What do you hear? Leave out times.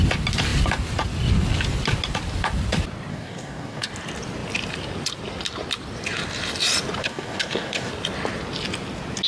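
Forest ambience.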